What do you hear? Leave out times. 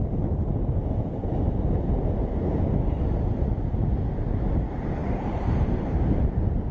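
Steady wind rush buffeting the camera's microphone while riding, with vehicle and road rumble underneath.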